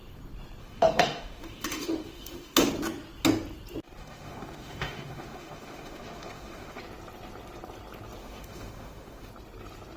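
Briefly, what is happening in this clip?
A metal ladle stirring and knocking against a stainless steel cooking pot of shredded vegetables, in scattered clatters.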